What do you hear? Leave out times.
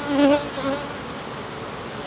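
Buckfast honeybees buzzing on an open nucleus frame.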